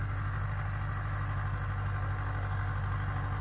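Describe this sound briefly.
Belarus tractor's diesel engine running steadily under load while pulling a rotary tiller through the soil, growing steadily louder as it comes closer.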